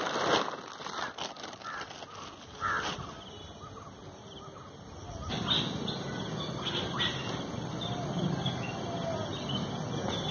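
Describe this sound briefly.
Outdoor garden background with birds calling, and a few sharp clicks or knocks.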